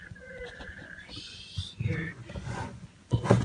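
Eight-day-old goldendoodle puppies vocalising: a thin, high, wavering squeak lasting about a second, then low grunts. A few sharp bumps near the end.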